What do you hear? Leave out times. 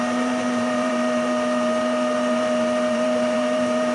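Emsan stand mixer motor starting up.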